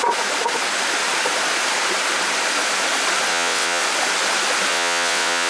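Stream water flowing steadily, with two short knocks about half a second apart near the start as the flat griddle slab is shifted against the rock.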